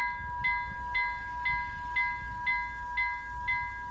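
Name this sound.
level crossing bell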